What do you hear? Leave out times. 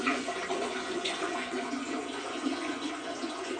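Toilet flushing.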